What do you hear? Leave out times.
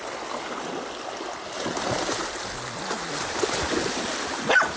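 After a short quiet start, a shallow river flows with a steady rushing of water.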